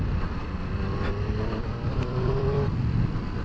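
Wind noise and a motorcycle engine at road speed, heard from a microphone inside the rider's helmet. Through the middle a faint engine tone rises slightly, then fades.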